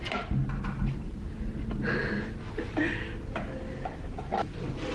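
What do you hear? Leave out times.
Scattered knocks, clicks and rubbing of a plastic container with a snap-on lid being handled and carried around.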